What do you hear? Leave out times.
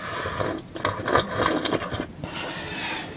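Rough rustling and scraping noises right against the microphone, with many short clicks.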